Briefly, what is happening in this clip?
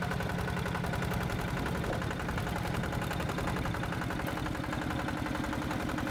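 Single-cylinder diesel engine of a walking tractor with a rotary tiller, running steadily under load with a rapid, even pulse of firing strokes.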